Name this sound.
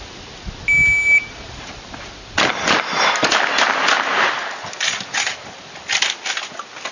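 shotgun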